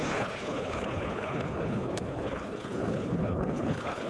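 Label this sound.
wind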